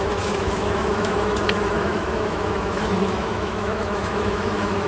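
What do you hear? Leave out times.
Honeybees at an open hive buzzing in a steady, many-voiced hum.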